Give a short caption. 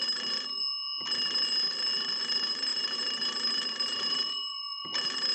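Kellogg wooden wall crank telephone's original twin gong bells ringing continuously, driven by its hand-cranked magneto during a magneto check.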